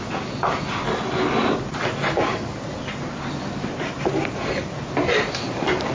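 A kitchen knife slicing a tomato on a wooden cutting board, the blade knocking against the board in irregular taps.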